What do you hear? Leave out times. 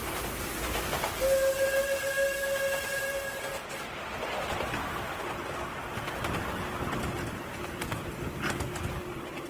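Miniature steam train running through a tunnel, its wheels clicking and clattering on the track.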